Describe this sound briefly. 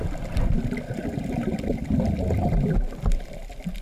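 Muffled underwater sloshing and gurgling around a GoPro held under water, coming in irregular swells with a few sharp clicks, heard through the camera's waterproof housing.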